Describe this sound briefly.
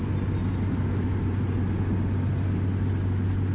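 Asphalt milling machine and a loaded dump truck running together: a loud, steady heavy-diesel drone with a low hum, as the machine cuts the pavement and conveys the millings into the truck bed.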